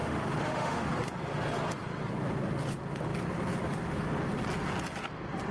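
A steady low engine-like rumble, such as passing street traffic, with a few brief rustles and clicks from plastic takeaway bags and a ladle being handled on a steel counter.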